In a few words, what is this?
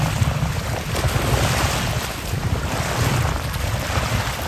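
wind and waves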